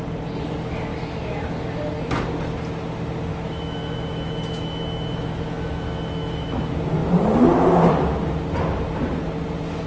Highbury & Islington Underground Station, London, UK - Tube trains and eerie wind whistles in the tunnel
I guess these whistling sounds are caused by train created winds blowing through something flute-like in the tunnel. It's impossible to see but it does correlate with the trains entering and leaving the station. Somewhat eerie. Nobody else seems to pay it any attention though.